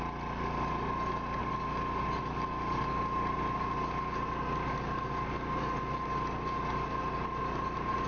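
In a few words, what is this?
farm machinery engine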